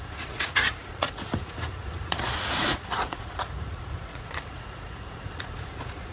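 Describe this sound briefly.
Vinyl LP jackets in plastic outer sleeves being handled and flipped: a run of crinkles and taps.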